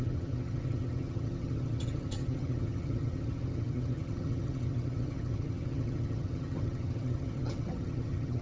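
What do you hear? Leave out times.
Kubota mini excavator's diesel engine running steadily.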